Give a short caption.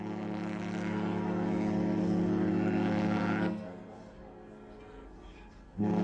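Silver Nova's ship's horn sounding two long, deep blasts.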